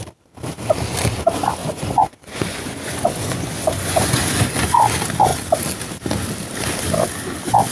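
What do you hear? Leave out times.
Broody hens on a straw nest giving soft, short clucks scattered through, with straw rustling as they shift about and pull the eggs under themselves.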